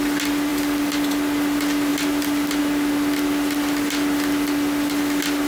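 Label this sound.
knitting needles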